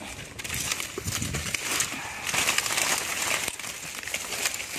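Dry leaves, bamboo litter and twigs rustling and crackling as someone pushes through undergrowth, with leaves brushing the microphone.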